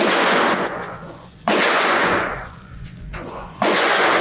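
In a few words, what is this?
brass casings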